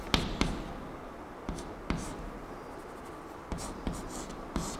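Chalk writing on a chalkboard: a string of sharp taps and short scratching strokes as figures are written.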